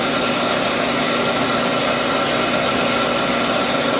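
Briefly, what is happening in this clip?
Metal lathe running steadily while turning down the outside diameter of a steel shotgun barrel, a constant motor and gear whine with the noise of the cut.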